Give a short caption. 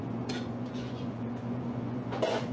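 Metal ladle clinking and scraping against a wok as the stir-fry is tipped out onto a plate.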